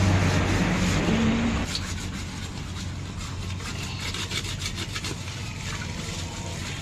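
A hand rubbing and scouring a soot-blackened metal cooking pot, a run of short rasping strokes. A low steady hum, loudest in the first two seconds, fades away about two seconds in.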